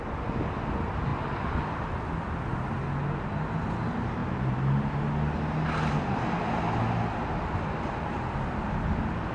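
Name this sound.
traffic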